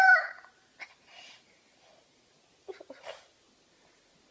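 A rooster crowing: one call with a wavering pitch that breaks off about half a second in, followed by a few faint short sounds.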